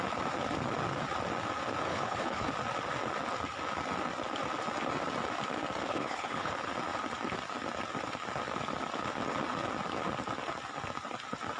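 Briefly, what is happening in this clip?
Steady rain falling on wet ground, puddles and leaves, an even hiss with no break, and a steady high-pitched tone running through it.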